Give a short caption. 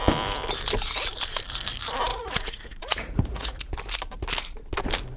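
A busy homemade foley track: many sharp knocks and clatters in quick succession, with noisy scraping stretches and voice sounds mixed in.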